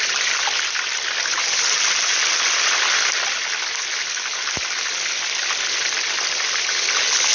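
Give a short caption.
Whole fish sizzling in hot oil in a wok: a loud, dense crackling hiss.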